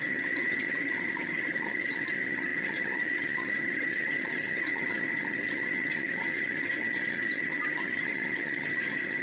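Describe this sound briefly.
Steady rush and trickle of moving water from a reef aquarium's pumps and circulation, with a steady high tone over it and small scattered drips.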